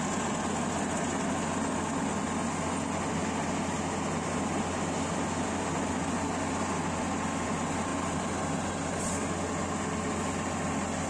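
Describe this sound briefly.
Kubota AR90 combine harvester running steadily, its engine and threshing and unloading machinery going as grain is augered out into a trolley.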